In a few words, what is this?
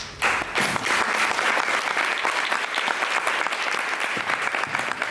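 applause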